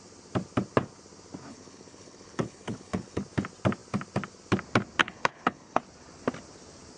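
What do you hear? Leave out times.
Cleaver chopping fresh herbs on a wooden cutting board.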